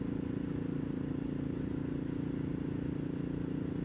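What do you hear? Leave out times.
Dual-sport motorcycle engine running steadily at cruise.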